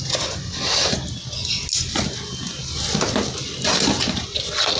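Craft knife slitting open a cardboard box, then the box being handled and opened: scattered scrapes, clicks and rustles of cardboard.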